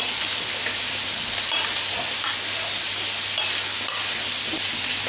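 Drained pasta being tossed with oil in a stainless steel bowl, the utensil clicking against the metal several times, over a steady sizzle of vegetables frying in a pan.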